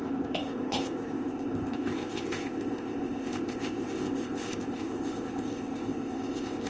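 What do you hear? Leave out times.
Paper kitchen towel rustling and crinkling in gloved hands as resin drips are wiped off a 3D printer.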